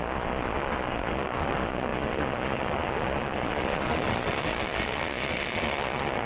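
Steady wind rushing over the microphone of a camera riding along on a moving road bike.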